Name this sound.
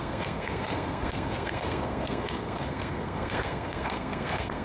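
tea shears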